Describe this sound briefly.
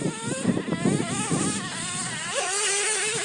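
Remote-control truck's motor whining, its pitch rising and falling as the throttle changes.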